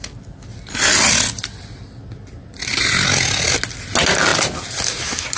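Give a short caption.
Cardboard scraping and rustling in irregular bursts as a shipping carton of boxed jigsaw puzzles is opened and the puzzle boxes are slid out.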